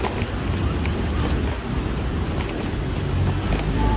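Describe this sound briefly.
Busy pedestrian street ambience: many people talking at once, scattered footsteps and a constant background noise.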